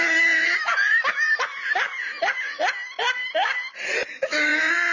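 A person laughing hard: a drawn-out note, then a run of short rising "ha" sounds, about three a second, then another long note near the end.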